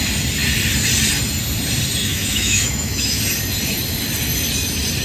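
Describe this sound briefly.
Double-stack intermodal freight cars rolling past, steel wheels rumbling on the rails with a high wheel squeal on the curve.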